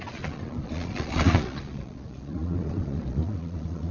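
Heavy rain pouring down with a low steady rumble, and one short louder sound about one and a half seconds in.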